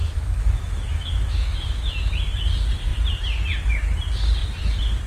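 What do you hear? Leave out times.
Forest birds singing.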